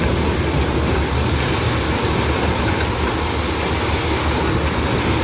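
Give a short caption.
Tractor-driven maize sheller running steadily, the tractor engine and the machine's threshing drum making one continuous mechanical noise.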